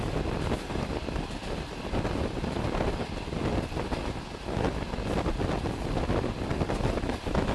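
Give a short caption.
Passenger train running at speed, heard from an open carriage window: a steady rumble of wheels on rails mixed with rushing wind buffeting the microphone.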